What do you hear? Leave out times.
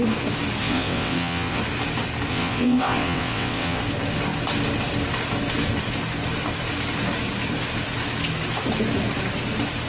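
Food sizzling in a hot oiled pan while being stirred.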